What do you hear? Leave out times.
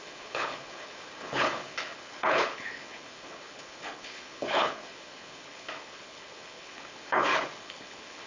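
A fork scraping and knocking against a floured wooden board as flour is worked into a wet strudel dough: about half a dozen irregular strokes.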